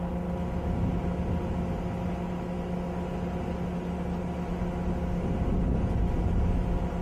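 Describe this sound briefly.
Heavy crane machinery running steadily with a low engine hum.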